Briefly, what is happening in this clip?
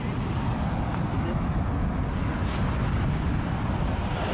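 Surf on the beach and wind on the microphone: a steady noise without pitch, heaviest in the low end.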